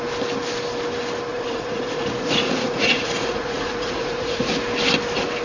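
Plastic K'nex construction-toy pieces being handled: a sharp click just after the start and another near the end, with softer plastic rubbing and rattling in between, over a faint steady hum.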